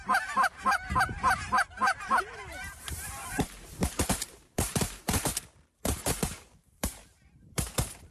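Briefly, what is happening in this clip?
Geese honking overhead in quick, evenly repeated calls.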